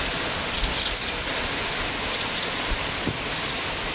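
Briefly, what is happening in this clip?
Black-winged flycatcher-shrike (jingjing batu) calling.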